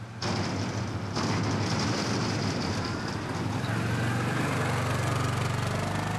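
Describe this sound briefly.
Utility ATV engine running as it is ridden, its low note rising and falling with the throttle.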